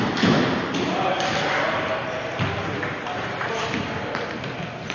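Table tennis ball clicking sharply off paddles and the table during a rally, in a series of scattered hits, with voices in the background.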